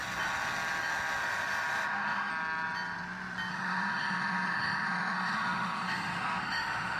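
Bachmann HO-scale ALCO S-4's sound decoder sounding its Wabco E2 horn in repeated long blasts. A bell rings about twice a second, with the low diesel engine sound running underneath.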